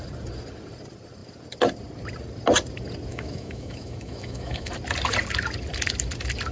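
Toulouse and Emden geese bathing in a plastic wading pool, splashing the water: two sharp splashes about a second apart, then a run of quicker, lighter splashing and dripping near the end.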